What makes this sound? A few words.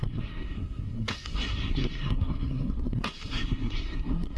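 gunshot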